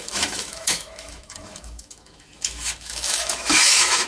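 Long-nosed utility lighter clicking a few times as it is triggered, then a louder rushing hiss near the end as flame catches on a disposable instant barbecue's paper and charcoal.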